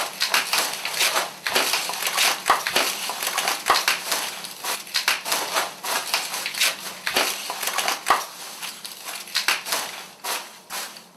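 Dense, irregular crunching and crackling, thinning out over the last couple of seconds, with a faint steady hum underneath.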